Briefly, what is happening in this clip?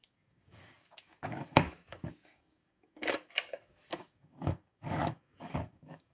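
Plastic clicks and knocks as a film pack is handled and pushed into a Polaroid 600 camera and its film door is snapped shut.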